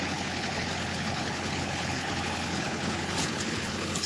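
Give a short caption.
Tractor's diesel engine running steadily.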